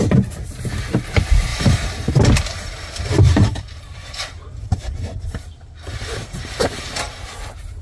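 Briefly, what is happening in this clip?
Thin wooden panel inside an overhead cabinet being pulled loose by hand.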